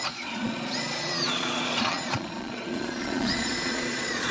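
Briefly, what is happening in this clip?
Two cordless drills boring holes side by side into a wooden board with paddle bits, one of them a Spyder self-feeding paddle bit. The bits grind steadily through the wood under a motor whine that rises and falls several times as the faster drill moves from hole to hole.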